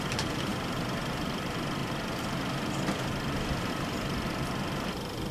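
Steady low background hum and hiss with no clear pitch, with two faint clicks in the first half-second.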